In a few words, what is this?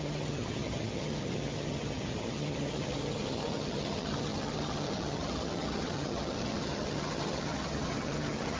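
flowing water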